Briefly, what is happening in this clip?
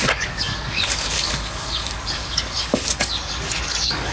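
Lamb carcass being butchered.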